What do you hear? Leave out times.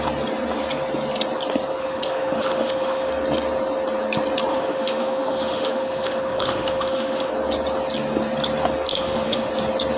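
A person eating rice and curry with her fingers: chewing with frequent small sharp clicks, over a steady background hum.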